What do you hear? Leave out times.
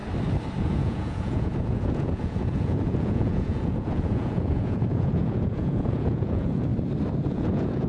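Wind buffeting the microphone, with a tractor engine running under load beneath it as it pulls a tillage implement through the soil.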